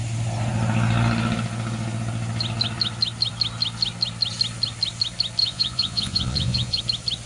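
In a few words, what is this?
animal call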